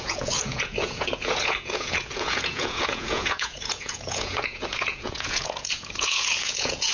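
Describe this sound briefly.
Crunchy bites and chewing of crisp-coated fried honey chicken drumsticks: a dense run of crackling crunches with a sharper snap of the coating now and then.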